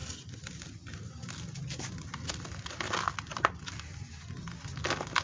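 Gritty red dirt and sand crunching and crumbling as hands scoop and squeeze it into a clump, in a run of short, irregular gritty crunches, the sharpest near the middle.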